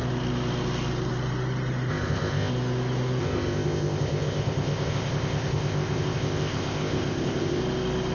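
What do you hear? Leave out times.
Commercial riding mower's engine running steadily under load while cutting grass, with its blades spinning.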